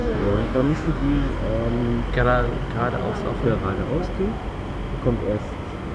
Berlin: Vermessungspunkt Maybachufer / Bürknerstraße - Klangvermessung Kreuzkölln ::: 02.07.2010 ::: 01:45
Berlin, Germany